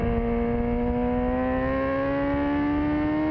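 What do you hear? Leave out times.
Racing motorcycle engine heard from onboard at high revs, with wind rushing past.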